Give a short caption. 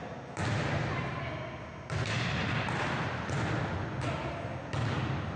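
Volleyballs being struck during serve-receive and passing.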